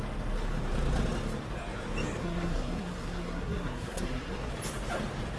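Heavy truck's engine running under way, heard from inside the cab along with road rumble. It swells about half a second in, and there is a short click about four and a half seconds in.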